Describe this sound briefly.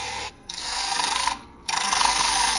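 Wood lathe with a hand-held turning tool cutting a spinning pale wood blank.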